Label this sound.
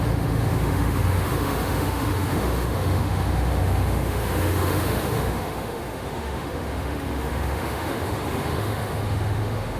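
diesel train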